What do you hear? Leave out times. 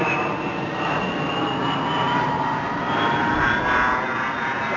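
Fairchild A-10 Thunderbolt II's twin turbofans whining as the jet flies overhead.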